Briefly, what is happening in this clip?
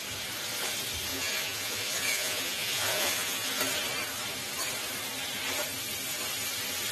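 Chopped vegetables sizzling in hot oil in a steel kadhai while a steel spoon stirs them, with short clicks and scrapes of the spoon against the pan.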